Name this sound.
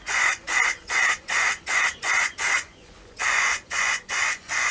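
spray paint can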